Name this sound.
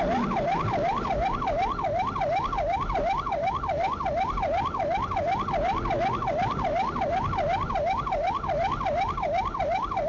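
siren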